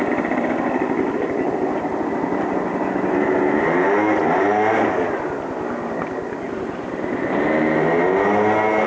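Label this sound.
vehicle engine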